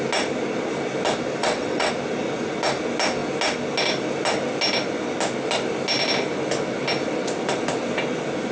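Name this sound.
hammer and anvil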